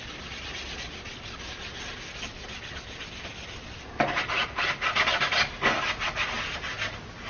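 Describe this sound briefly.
A cloth pad rubbing stain into a bare wooden radio cabinet.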